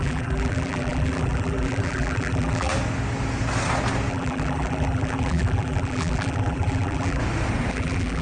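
Kubota mini excavator's diesel engine running steadily, with three sharp knocks, about two and a half, five and a half and six seconds in, as the machine settles its bucket on the truck deck.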